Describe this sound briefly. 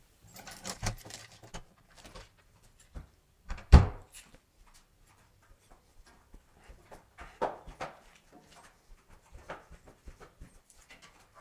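Clatter and knocks of leaving a flat.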